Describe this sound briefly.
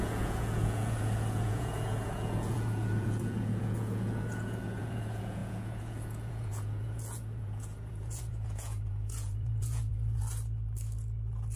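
Range Rover Classic's petrol V8 idling steadily from cold, just after a cold start.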